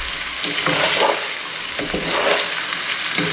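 Spaghetti and diced ham sizzling in butter and oil in a frying pan, tossed and stirred with a wooden spatula in repeated scraping strokes over a steady sizzle.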